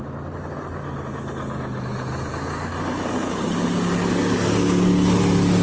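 Jet boat engines running as the boats come up the river, getting steadily louder in the second half, with a rising rush of noise on top of the engine note.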